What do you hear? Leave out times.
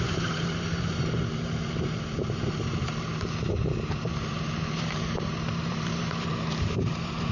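Fendt 824 Vario's 6.1-litre six-cylinder diesel engine running steadily under load, pulling a deep plough through the soil.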